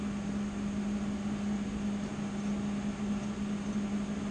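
Steady mechanical hum: a small machine running with an even low drone over a soft hiss, with one dull thump near the end.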